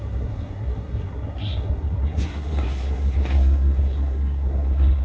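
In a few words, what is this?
bird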